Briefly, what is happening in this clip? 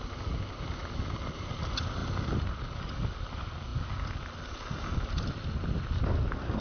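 Wind buffeting the microphone of a camera on a mountain bike running down a dirt track, with the tyres rumbling on loose gravel.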